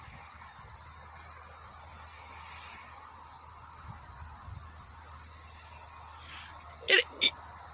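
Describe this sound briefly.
Insects, crickets or cicadas, buzzing steadily in a high, even band.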